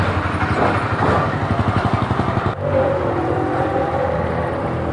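Auto-rickshaw engine putting with a fast, even beat as it drives close past. It breaks off abruptly about halfway through, and steadier street traffic follows with a motorcycle passing.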